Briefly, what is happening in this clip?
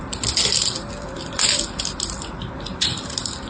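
A small knife blade carving into a dry, crumbly soap ball, making a faint, irregular run of tiny crunches and crackles as the soap breaks off in crumbs.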